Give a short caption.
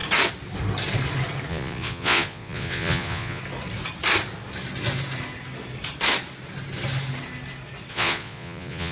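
Automatic popcorn bagging machine running.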